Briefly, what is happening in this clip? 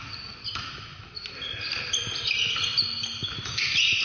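Basketball play on a hardwood gym floor: a ball bouncing and many short, high sneaker squeaks from players cutting and stopping.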